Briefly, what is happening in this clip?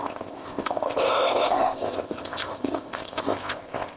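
Close-miked eating of oyster and maesaengi noodle soup.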